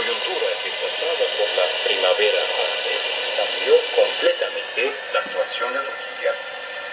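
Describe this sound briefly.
Speech from a distant AM broadcast station received on a home-built shortwave receiver with its IF filter in the broad position. The audio is thin, cut off at the low and high ends, with steady whistle tones running under the voice.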